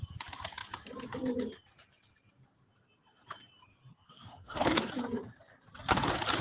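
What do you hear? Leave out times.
Domestic pigeons, fantails among them, cooing.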